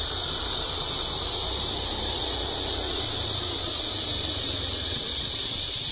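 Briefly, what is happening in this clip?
Steady, loud, high-pitched insect chorus, an even shrill hiss with no pauses.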